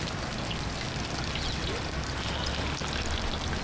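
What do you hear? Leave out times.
Battered chicken tikka pieces deep-frying in a large steel karai, a steady crackling sizzle, while a steel spatula stirs them.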